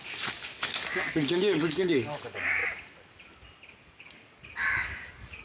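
A crow cawing twice, short harsh calls about two and a half seconds in and again near the end.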